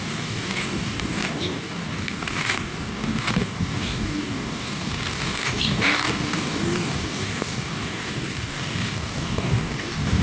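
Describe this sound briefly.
Coconut husk being torn off on a pointed stake, heard as irregular sharp cracks and ripping, sometimes two or three close together, over a steady hiss.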